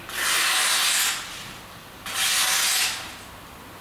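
A stainless steel kitchen knife slicing through a sheet of paper twice, each stroke a hiss of about a second: a paper-cutting test of the blade's sharpness.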